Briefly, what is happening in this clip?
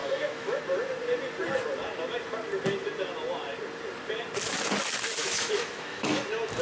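Trading cards and plastic top-loaders handled on a table, making scattered sharp clicks and taps.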